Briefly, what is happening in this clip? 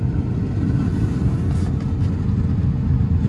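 Small car's engine idling steadily with the hood up, a low rumble with a faint constant hum over it. The car has an air-conditioning fault.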